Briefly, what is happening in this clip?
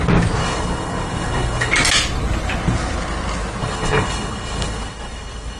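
A few knocks and clatters of interior doors and fittings being handled in a mobile home, three in all.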